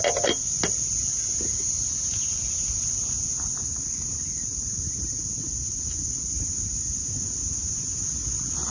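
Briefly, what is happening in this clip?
Steady high-pitched chorus of insects.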